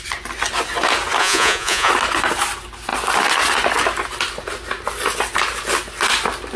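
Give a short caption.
Hands rustling and crinkling paper packaging while rummaging in a cardboard box and pulling out a kraft-paper envelope, with small irregular clicks and taps.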